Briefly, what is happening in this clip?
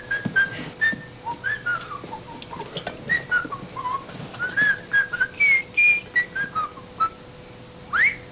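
A bouncy tune whistled in quick short notes that hop up and down in pitch.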